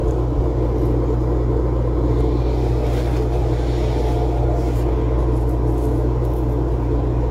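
A steady low hum of background machinery, holding an even level throughout with faint scattered clicks.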